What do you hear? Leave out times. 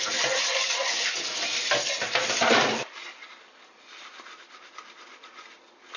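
Hard plastic slicer parts clattering against each other and a stainless steel sink as they are washed by hand.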